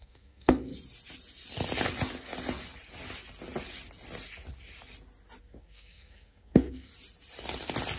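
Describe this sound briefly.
Crumbly dried soap shapes being crushed and broken apart by hand: a steady run of crunching and crumbling as the pieces give way and powder sifts off, with three sharp cracks as chunks snap.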